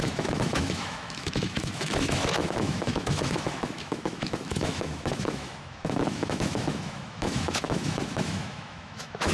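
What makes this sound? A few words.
fireworks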